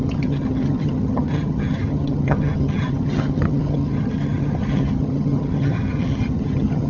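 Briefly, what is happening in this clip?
Wooden graphite pencil sketching on a sheet of paper: faint, irregular scratching strokes with brief pauses, over a steady low hum.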